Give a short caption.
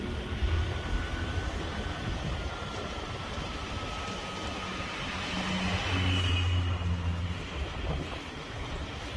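A road vehicle driving, with steady engine and road noise and a thin whine that slowly rises and falls in pitch.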